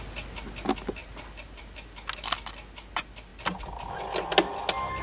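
A clock ticking steadily, with a few louder clicks mixed in. Near the end a faint steady hum comes in.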